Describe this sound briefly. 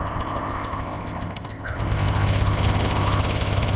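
Royal Enfield Classic 350 single-cylinder engine starting and running.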